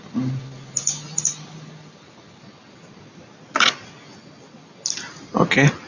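A few short, sharp computer mouse clicks, about four, spread over several seconds, with a brief low hum near the start.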